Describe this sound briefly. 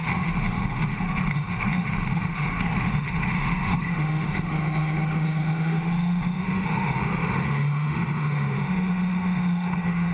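Ford Cortina speedway race car's engine running hard under load, heard from inside the cockpit. Its pitch dips and climbs again a few times as the throttle is lifted and reapplied through the turns.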